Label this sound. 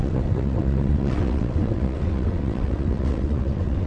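train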